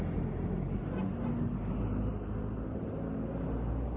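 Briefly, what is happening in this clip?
Wind buffeting the camera's microphone.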